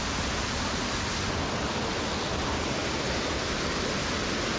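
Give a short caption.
Steady rushing of a waterfall on a mountain headwater stream, a constant even roar of falling water.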